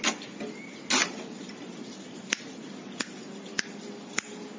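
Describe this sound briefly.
Sharp irregular ticks, about ten, from a caged plain prinia (ciblek sawah) moving about its bamboo cage.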